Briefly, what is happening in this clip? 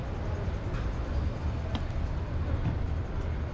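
City street traffic noise heard from a moving electric scooter, under a steady low rumble, with scattered short clicks and knocks.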